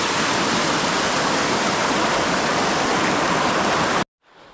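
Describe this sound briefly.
Small waterfalls and a cascading mountain stream making a steady, full rush of falling water.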